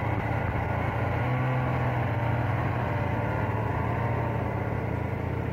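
Ski-Doo Grand Touring snowmobile engine running as the machine pulls away, a steady drone that slowly fades as it draws off.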